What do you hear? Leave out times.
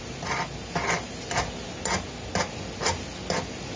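Wing nuts being unscrewed from the threaded studs of a metal vulcanizing mold frame.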